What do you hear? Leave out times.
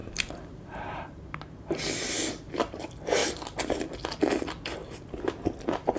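Close-miked chewing of shredded green papaya salad (som tam): a run of small wet clicks and crackles.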